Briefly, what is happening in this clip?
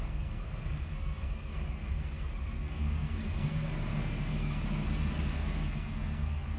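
The engine of a 1965 Dodge Coronet altered-wheelbase car, run by Holley engine management, idling steadily after a cold start, heard from inside the cabin.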